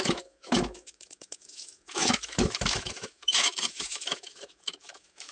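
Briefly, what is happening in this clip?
Rusty steel Tonka toy bulldozer being taken apart by hand: metal parts clinking, rattling and scraping against each other and the bench in irregular bursts.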